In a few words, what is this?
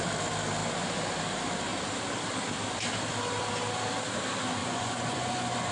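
excavator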